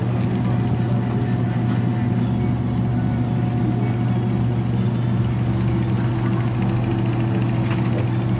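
Steady low electrical hum of running bench equipment, holding one pitch with a faint higher tone above it and a few faint clicks.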